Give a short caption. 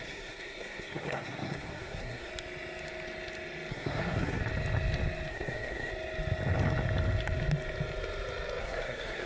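Underwater sound picked up by a camera on a coral reef.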